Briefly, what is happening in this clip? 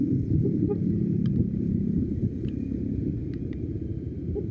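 Motorcycle engine running with a steady low rumble that slowly eases off, along with a few faint ticks.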